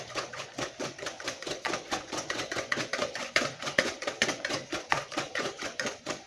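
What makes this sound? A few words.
batter beating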